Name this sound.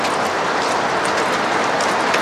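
rain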